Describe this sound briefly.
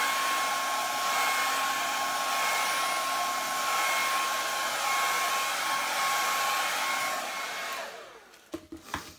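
Hair dryer blowing poured acrylic paint across a canvas: a steady rush of air with a constant whine on top.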